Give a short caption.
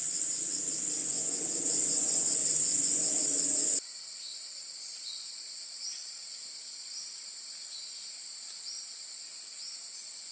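Dense chorus of insects, a steady high-pitched drone over a fast pulsing trill.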